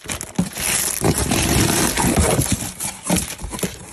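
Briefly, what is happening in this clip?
Cardboard box and foam packing being handled and shifted while unpacking steel desk-frame parts: rustling and scraping of cardboard in irregular bursts, with clinks and knocks of the metal parts and short pauses between.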